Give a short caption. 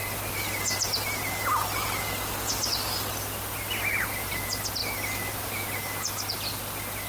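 Small garden birds chirping and twittering over a steady low outdoor rumble.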